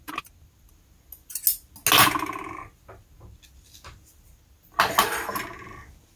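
Metal scissors clattering on a wooden sewing table: a few light clicks, then two sharp clatters about three seconds apart, each ringing briefly.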